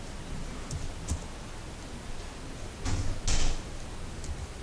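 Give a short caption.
Computer keyboard keys clicking irregularly as someone types a short message.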